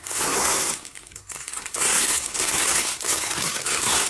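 Packaging crinkling as a yarn cake is handled and taken out, in two spells of rustling.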